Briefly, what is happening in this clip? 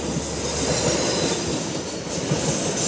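Passenger coaches of a train rolling past close by, the wheels clattering over the rail joints.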